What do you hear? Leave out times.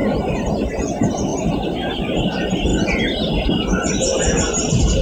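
Several songbirds singing and calling.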